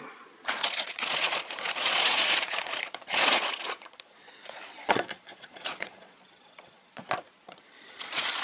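Packaging crinkling and rustling in bursts as the unboxed items are handled, with two short sharp knocks about four and a half and seven seconds in.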